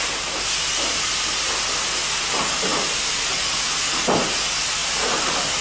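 Steady hiss with a low hum underneath and a few faint knocks, the clearest about four seconds in.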